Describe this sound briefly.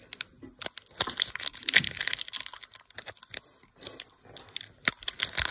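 Foil wrapper of a Pokémon trading card booster pack being torn open and crinkled in the hands: a run of crackling, tearing rustles with short pauses.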